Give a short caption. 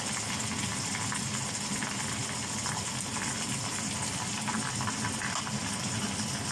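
Raw chicken pieces sizzling in hot oil with fried onions in a nonstick wok, a steady sizzle with a few light knocks as pieces go in.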